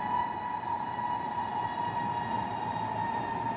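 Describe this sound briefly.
Indian Railways electric locomotive's horn sounding one long held note as an express train approaches.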